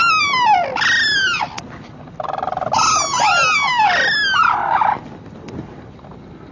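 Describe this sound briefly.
Sarus cranes calling: groups of loud, overlapping trumpeting calls from several birds, each call rising and falling. A few faint calls come first.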